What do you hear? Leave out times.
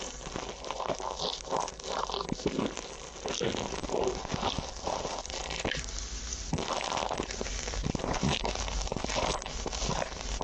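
Close-up crackling and crunching of bead-filled foam clay pressed over a small earphone microphone as a wooden ear pick pokes and scrapes through it.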